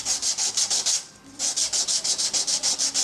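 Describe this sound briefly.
Hand sanding a laser-engraved metal watch dial plate with sandpaper, the stage that smooths the blank before painting.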